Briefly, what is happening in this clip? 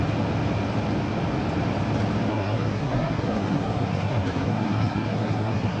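Menumaster commercial microwave oven running: a steady hum from its fan and transformer.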